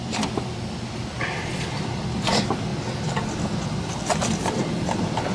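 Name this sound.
handling noise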